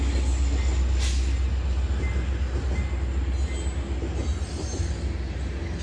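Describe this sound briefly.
Heavy BNSF freight train passing a grade crossing.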